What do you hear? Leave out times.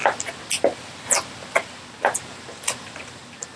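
Hands working at a cardboard-and-plastic action-figure box and its tape: scattered small clicks and crinkles.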